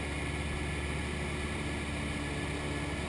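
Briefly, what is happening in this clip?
Cessna 172's piston engine and propeller droning steadily, heard from inside the cabin.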